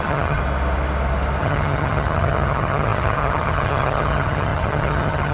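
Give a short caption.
SANY forestry excavator's diesel engine running steadily under hydraulic load as it works a harvesting head, its low drone easing briefly a couple of times.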